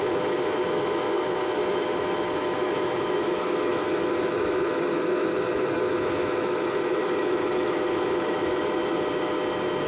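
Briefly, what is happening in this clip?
CNC router spindle running and its bit cutting a wooden column that turns on a rotary axis: a steady whine from the spindle over the even noise of the cut.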